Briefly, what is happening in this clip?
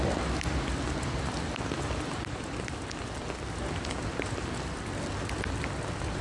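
Steady rain falling, with a few louder single drops ticking at irregular moments.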